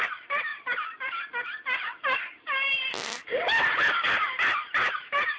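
Someone laughing hysterically in rapid, high-pitched bursts of about four a second, with a drawn-out squeal and a short hissing gasp about two and a half seconds in.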